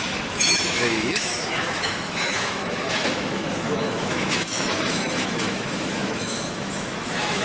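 The din of a busy buffet dining room: many people talking in the background, with plates and serving utensils clinking against steel trays, several sharper clinks standing out.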